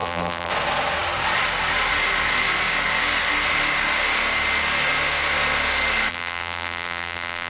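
Global PA304 P four-needle lockstitch industrial sewing machine with roller puller running steadily, stitching parachute fabric. A steady high whine joins about one and a half seconds in, and the machine stops near the end.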